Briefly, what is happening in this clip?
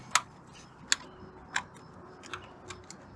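Hand ratchet clicking on an 8 mm socket as the throttle body bolts are loosened, with scattered knocks and clatter of tools and metal parts.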